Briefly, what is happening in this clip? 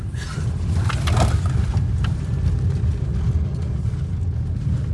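Inside a car driving on an unpaved road: a steady low rumble of engine and tyres, with a few scattered knocks.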